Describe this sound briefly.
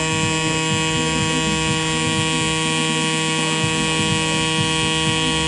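Xion rotary pen tattoo machine running steadily with a constant electric hum while the needle lines the skin.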